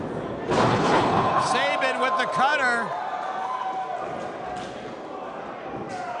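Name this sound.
wrestling ring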